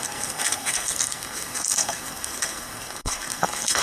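Dry wheat straws faintly crackling and ticking in the fingers as they are folded over one another into a plait: a scatter of small, irregular clicks.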